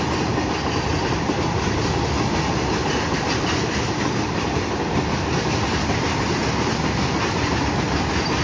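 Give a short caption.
Indian Railways freight train of open steel wagons passing at close range.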